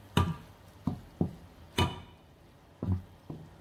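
Kitchen utensil knocking against a metal colander while raw rice stuffing is stirred: about six separate knocks, the loudest about two seconds in, with a short metallic ring.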